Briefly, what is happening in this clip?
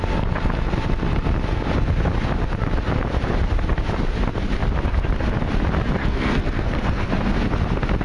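Wind buffeting the microphone on a moving motorboat, over the engine's steady running and the rush of its wake.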